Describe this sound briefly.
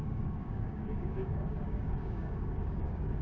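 Hyderabad Metro Rail electric train running along the elevated track, heard inside the carriage as a steady low rumble.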